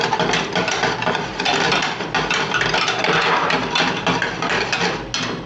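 A utensil stirring cream sauce in a stainless steel saucepan, with irregular light scrapes and clinks against the pan as the cream heats.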